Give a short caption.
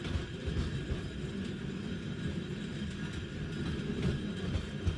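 Tram running along rails.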